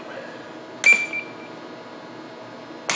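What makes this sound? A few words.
microphone key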